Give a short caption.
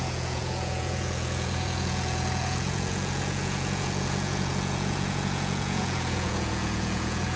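A motor vehicle's engine running steadily, its pitch stepping up or down a few times as the engine speed changes.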